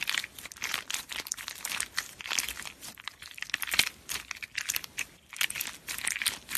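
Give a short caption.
Clear slime packed with chunky faceted plastic gems being squeezed and kneaded by hand.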